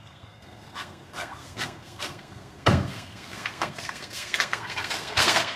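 Pen scratching on notebook paper in a few short strokes, a single thump on a wooden desk about two and a half seconds in, then a rustle of textbook pages being handled and turned near the end.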